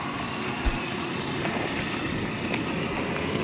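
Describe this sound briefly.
1/10 scale RC crawler trucks (Land Cruiser 70 and 80 models) driving slowly over dirt and gravel.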